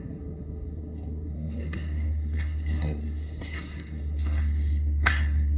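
Footsteps and scuffs on a bare concrete floor under a steady low rumble, with one sharp click about five seconds in.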